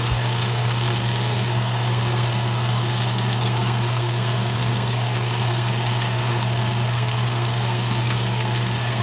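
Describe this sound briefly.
Oil sizzling in a frying pan as tomato quarters fry.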